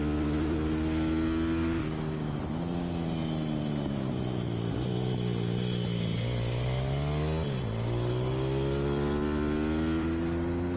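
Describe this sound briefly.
Pit bike engine ridden hard around a track. The engine note climbs in pitch over and over.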